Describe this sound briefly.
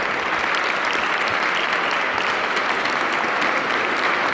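Audience applauding.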